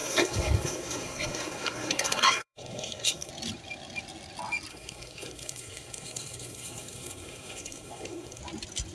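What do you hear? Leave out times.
Large-scale model freight train behind an AristoCraft Critter locomotive running on garden railway track: dense clicking and rattling of wheels over the rails.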